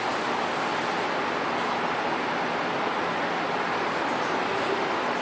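Steady room noise: an even hiss with a faint low hum underneath, unchanging throughout.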